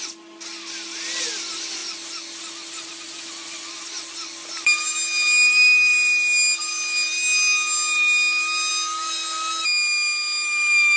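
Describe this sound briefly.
Electric power tool running on wood with a steady whine that wavers and dips in pitch.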